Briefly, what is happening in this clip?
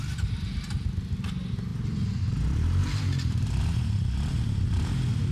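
Small motorbike engine running close by, its revs rising and falling.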